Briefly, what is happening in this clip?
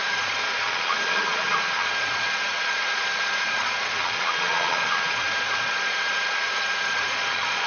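Homemade CNC vertical mill air cutting: the electric spindle runs with a steady high whine and hiss.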